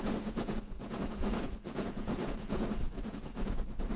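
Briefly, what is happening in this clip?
S15 steam locomotive 506 working hard up a steep incline: a loud, continuous mix of exhaust and running noise heard close behind the engine, with heavy, uneven rumble from wind buffeting the microphone.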